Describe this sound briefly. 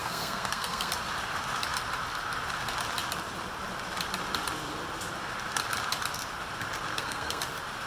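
Model freight train cars rolling past on the track: a steady rolling hum from the wheels, with many quick, irregular clicks as the wheels cross the rail joints.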